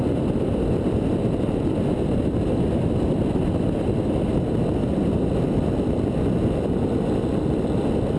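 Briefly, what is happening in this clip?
Touring motorcycle cruising at a steady road speed, heard from on the bike: a loud, even rush of wind on the microphone mixed with engine and road noise, unchanging throughout.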